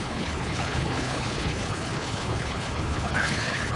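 Steady background noise with a low rumble and an even hiss, with no distinct events.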